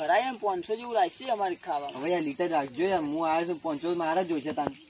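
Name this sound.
cricket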